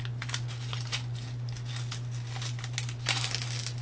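Small metal screws, bolts and nuts clinking together in quick irregular clicks as they are handled and sorted on a workbench, over a steady low hum.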